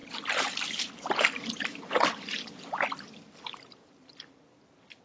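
Hiking boots squelching and splashing through mud and shallow puddles in an irregular walking rhythm, growing fainter and dying away about four seconds in.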